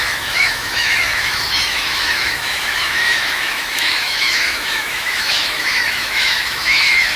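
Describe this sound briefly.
Harsh, crow-like bird calls.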